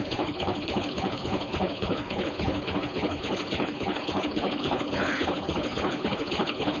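A small engine or motor running steadily, with a rapid, even pulsing.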